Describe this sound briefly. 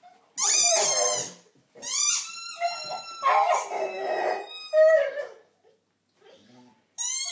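Staffordshire bull terrier x Rottweiler cross whining and crying at its toy: a string of about six high-pitched, drawn-out cries, some sliding up or down in pitch, with short pauses between them.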